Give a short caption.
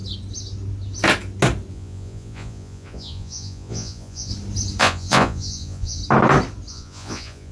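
Ridgid cordless drill driving pocket-hole screws into poplar stiles and rails.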